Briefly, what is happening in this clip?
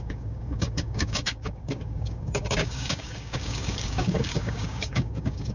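Clear plastic refrigerator drawers and shelves being washed in a stainless steel sink: water running from the faucet at times, sponge scrubbing, and frequent short knocks and clatters of the plastic parts against the sink.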